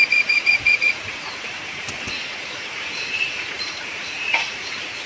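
Handheld satellite finder meter beeping fast, about five high beeps a second: the tone it gives while picking up a satellite's signal as the dish's LNB is aimed. The beeping stops about a second in, leaving faint bird chirps.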